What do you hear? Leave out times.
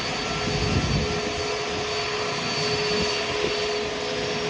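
Jet airliner engines running at taxi power: a steady whine over a rough rumble.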